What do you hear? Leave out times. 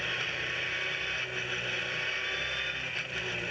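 Sbarro Spyder racing car's engine heard from its open cockpit at racing speed, the pitch climbing and falling again and again as it goes through the gears.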